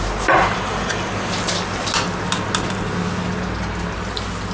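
A stainless steel pot set down on a wooden board with one sharp knock, then a few light clinks of a spoon against the pot as rice is scooped out.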